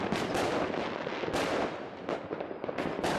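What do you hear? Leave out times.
Many aerial fireworks going off at once from all over a town.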